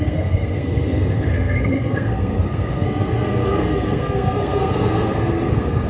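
JR Kyushu 885 series electric express train pulling out of the station and gathering speed past the platform: a loud, steady rumble of wheels on rail with a thin whine running above it.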